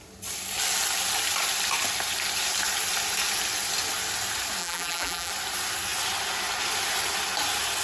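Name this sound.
frying food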